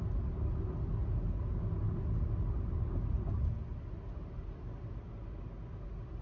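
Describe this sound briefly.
Car driving on a country road, heard from inside the cabin: a steady low rumble of road and tyre noise.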